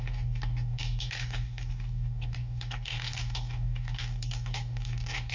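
Close-miked king crab leg shell being cracked and pulled apart by hand: sharp clicks and bursts of crackling, about three clusters, over a steady low hum.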